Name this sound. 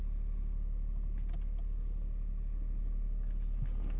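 car engine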